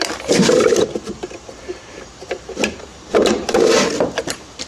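Wooden drawer of an antique coat stand slid open and pushed shut: two scraping slides of wood on wood about three seconds apart, with a few sharp clicks from the metal drawer pull around the second slide.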